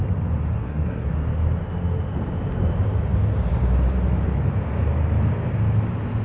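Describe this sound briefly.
Loaded crude oil freight train rolling past a grade crossing: a steady low rumble of the cars.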